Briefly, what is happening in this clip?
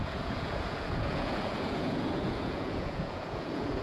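Wind buffeting the microphone over the steady wash of ocean surf on a rocky shoreline.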